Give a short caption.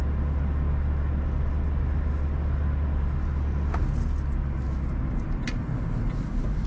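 A car driving, with steady engine and road rumble.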